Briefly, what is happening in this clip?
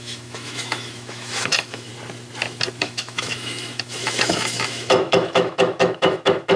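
Small hammer tapping a freshly glued leather tab down over a D-ring, setting the contact-cement bond: a few light, scattered taps.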